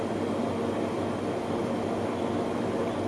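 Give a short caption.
A steady low mechanical hum with even pitched lines, like an appliance running in a small room.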